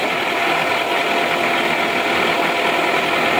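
Motor whaleboat's engine running steadily while the boat is under way on the water.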